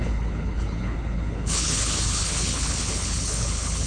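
Subway train standing at the platform with a steady low rumble; less than two seconds in, a loud hiss of air from the train's air brakes starts suddenly and keeps going.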